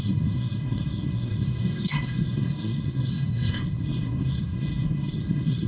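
A single sharp metallic clink about one and a half seconds in as the cast-aluminium bell of a Nathan K5H train horn is handled, with a few softer knocks just after. Underneath, a faint low hum and a faint regular chirping, about two to three pulses a second.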